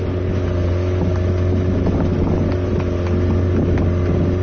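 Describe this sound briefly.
Fishing boat's engine running at a steady hum, with scattered knocks and thuds as fish and gear are handled in the hold.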